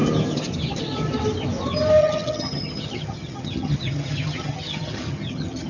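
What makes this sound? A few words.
chicken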